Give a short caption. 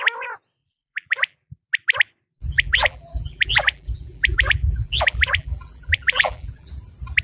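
Quail (batair) calling: a rapid run of short, sharp whistled notes, each dropping quickly in pitch, often in quick pairs and threes.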